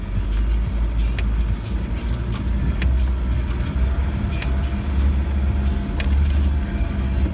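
Land Rover engine and drivetrain rumbling steadily at low speed, heard from inside the cab as it bounces along a rutted dirt track, with scattered rattles and knocks from the body and loose items in the cabin.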